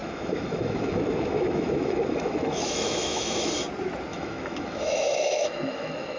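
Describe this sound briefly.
Scuba diver breathing through a regulator underwater.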